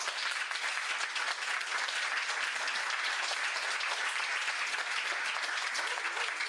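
Audience applauding: many hands clapping in a dense, steady patter that breaks out suddenly at the end of a story.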